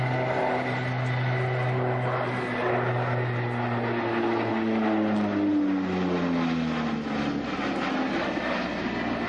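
Grumman E-2 Hawkeye's twin Allison T56 turboprops droning in a low pass, with a steady high whine over the propeller hum. The pitch falls from about three to eight seconds in as the aircraft passes overhead and moves away.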